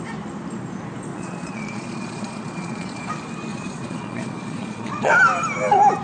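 A small dog yapping in two quick bursts about five seconds in.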